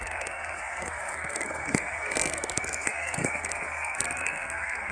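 Natural very-low-frequency radio emissions from the Halley VLF receiver in the Antarctic, converted to sound: steady plasmaspheric hiss, with short rising chorus tones about once a second and scattered crackling clicks of sferics from distant lightning.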